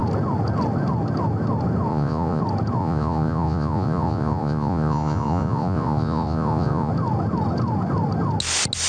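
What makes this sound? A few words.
siren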